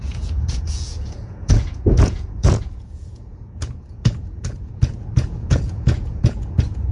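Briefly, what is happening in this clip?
Humvee X-door window frame knocked on the workbench to seat the glass pane all the way down.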